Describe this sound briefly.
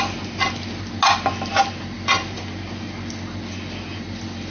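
Metal spoon scraping and clinking against a frying pan as cooked minced meat is scraped out of it, in short irregular bursts with pauses between. A faint low steady hum lies underneath.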